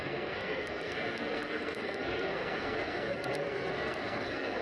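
North American F-100 Super Sabre's Pratt & Whitney J57 turbojet running in afterburner as the jet climbs away, a steady, loud jet noise.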